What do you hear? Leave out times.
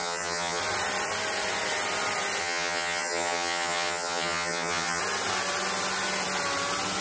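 Husqvarna Power Axe 350i battery chainsaw cutting through a log on its super mode: a steady electric motor whine with the chain rasping through wood.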